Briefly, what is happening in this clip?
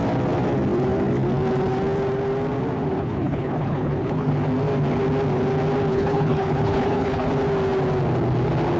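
Several racing speedboat engines running hard at speed together, their overlapping pitches shifting up and down as the boats pass.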